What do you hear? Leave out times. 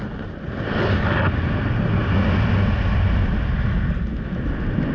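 Churning surf heard through a submerged action camera tumbling in the waves: a loud, muffled rushing of water that surges and dips.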